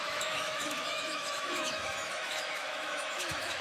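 Crowd noise filling a basketball arena, with a basketball bouncing on the hardwood court; one sharp knock stands out about three and a half seconds in.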